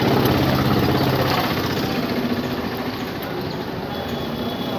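An engine running steadily with a fast, even throb. It is loudest for the first two seconds or so and then eases off a little.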